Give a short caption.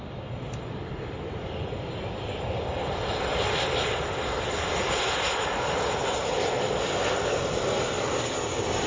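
Boeing 737-800's CFM56-7B turbofan engines on final approach, swelling to a loud rushing jet noise as the airliner flies past.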